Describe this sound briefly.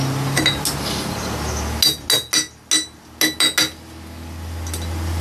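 Metal clicks and clinks from pliers working at a propeller hub on a steel shaft during assembly.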